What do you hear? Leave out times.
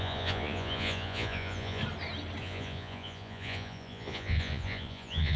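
Birds chirping on and off over a steady low background noise that slowly fades.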